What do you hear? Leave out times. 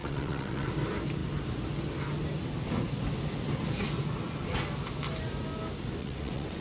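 Handheld gas blowtorch running steadily as its flame sears the skin of braised pig's feet (jokbal), charring it for a smoky fire flavour. A few light clicks and knocks come from the meat and tools being handled on a metal tray.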